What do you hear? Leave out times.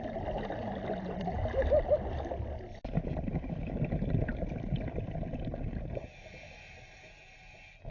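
Underwater sound of scuba diving: the diver's regulator breathing with gurgling, rumbling bursts of exhaled bubbles.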